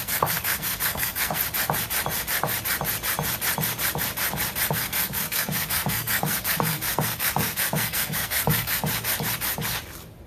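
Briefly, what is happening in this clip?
A chromatic harmonica slider rubbed back and forth by hand on a sheet of sandpaper laid flat, in quick, even sanding strokes that take material off its underside.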